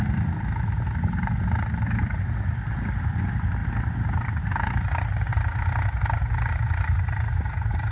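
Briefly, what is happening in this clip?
Quad bike (ATV) engines running, one revving as it ploughs through deep water.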